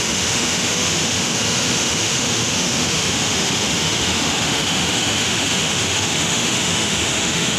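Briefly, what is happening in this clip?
Loud, steady rush of water pouring at great force through the open spillway gates of Chandil Dam on the Subarnarekha River and churning into the river below.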